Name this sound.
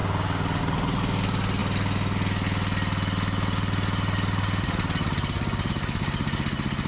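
lawn mower engine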